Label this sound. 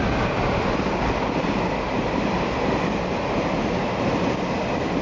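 train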